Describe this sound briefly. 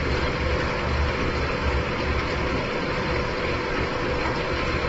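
Steady hiss of rain during a night thunderstorm over a low, uneven rumble.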